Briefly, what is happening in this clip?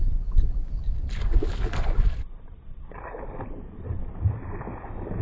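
Wind rumbling on the microphone over water sloshing against a bass boat's hull.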